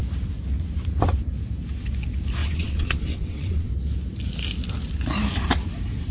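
Microfibre cloth rubbing and scrubbing along a car's running board by hand, with scattered scraping and a few sharp clicks over a steady low rumble.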